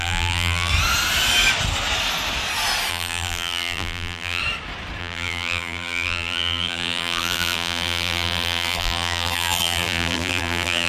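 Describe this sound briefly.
The SSS 230KV brushless motor of an MCD XR5 1/5-scale electric RC car, running on 20S, whining as the car is driven, with the pitch climbing and dropping again and again as it speeds up and slows down.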